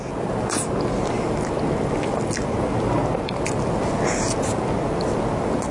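Close-up eating sounds of cream puffs with green cream filling: wet chewing and squishing of the soft pastry and cream, with sharp mouth clicks scattered irregularly through it.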